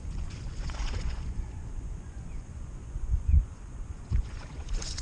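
Fishing kayak afloat on open water: a steady low rumble of wind on the microphone and water against the hull, with soft hissing swishes. A single dull knock comes about three seconds in, and a smaller one a second later.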